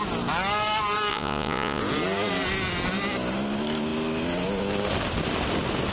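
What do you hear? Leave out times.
Small youth dirt-bike engines revving up and down over and over as they ride a twisting trail, the pitch rising and falling with each blip of the throttle.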